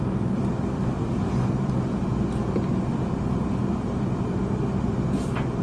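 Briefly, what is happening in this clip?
Steady rumble inside the carriage of a Class 350 electric multiple unit running slowly alongside a station platform, with a few short, sharp clicks.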